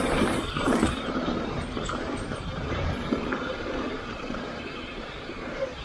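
Downhill mountain bike rolling fast over a dry dirt trail: knobby tyres on dirt and wind rushing over a handlebar-mounted action camera make a steady rumbling rush, with a few knocks and rattles from the bike over bumps.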